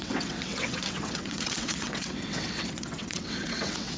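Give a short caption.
Butter slime (glue slime worked with Model Magic clay) being squeezed, kneaded and pulled apart by hand, giving irregular sticky clicks and crackles with a few louder pops.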